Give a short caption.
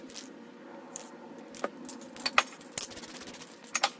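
Irregular sharp clicks and rattles of spray-paint work, from spray cans and a crumpled plastic bag being handled, over a steady low hum.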